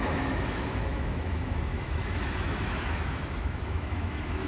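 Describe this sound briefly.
SNCB/NMBS M6 double-deck coaches rolling past along the platform, their wheels rumbling steadily on the rails.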